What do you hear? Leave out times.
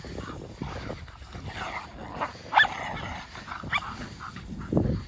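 Dogs play-fighting, giving a few short, high yips and whimpers.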